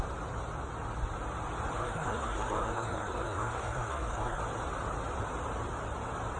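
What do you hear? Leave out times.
Steady rumble and hiss of road traffic on the bridge overhead.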